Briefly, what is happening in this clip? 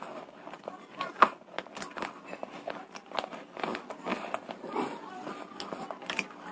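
Slate bars being bitten and chewed close to a microphone: irregular sharp crunches and clicks, a few of them loud.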